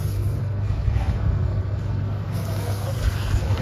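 A steady low hum with a low rumble beneath it, running unchanged throughout.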